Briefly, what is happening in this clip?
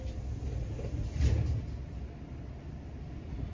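Toronto subway train (Line 2, Bombardier T1 car) running, heard from inside the car.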